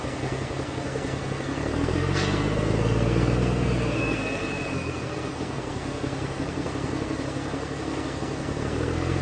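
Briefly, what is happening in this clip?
Small wooden boat's engine running.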